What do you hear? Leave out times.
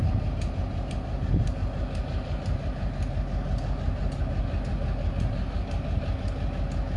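EMD GP18 diesel locomotive running at low throttle as it pulls a loaded freight train slowly through the yard.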